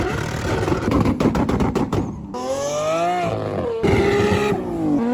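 A car engine revving hard through a loud exhaust: crackling at first, then a pitched exhaust note that rises and falls with the revs.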